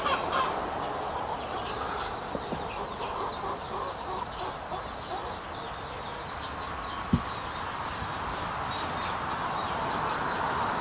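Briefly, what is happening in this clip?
Domestic chickens clucking.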